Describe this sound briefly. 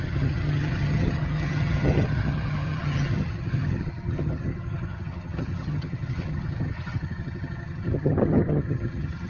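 Yamaha quad bike engine running as the ATV picks its way over rocky ground, the throttle swelling and easing.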